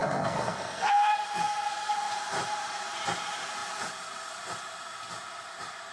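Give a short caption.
Steam locomotive working hard as it hauls a goods train, its exhaust a loud continuous chuffing.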